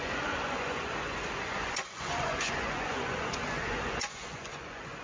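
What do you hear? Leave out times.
A few sharp metallic clinks of a serving spoon against a steel pot as aloo dum is ladled out, over steady background noise.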